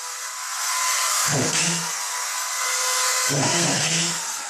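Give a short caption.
DeWalt drywall screw gun running with a steady high whine.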